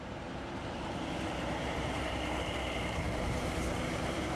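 Hino 500 FM 260 Ti self-loader truck's diesel engine running with heavy tyre and road noise as the loaded truck approaches. The sound grows louder over the first two seconds, then holds steady.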